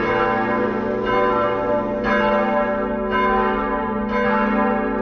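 Church bells ringing, a new stroke about once a second, each ringing on under the next.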